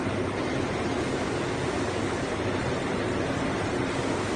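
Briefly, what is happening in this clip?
Six-colour flexographic printing machine running, a steady, even mechanical noise with a low hum under it.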